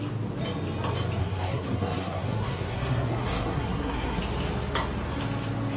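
Wooden spatula scraping dry-roasted spices out of a nonstick pan into a small steel jar, with light scrapes and clinks over a steady low hum.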